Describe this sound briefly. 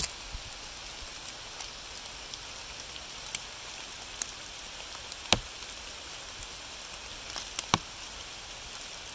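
Steady rain hiss with irregular sharp ticks of single drops landing, a few of them much louder than the rest.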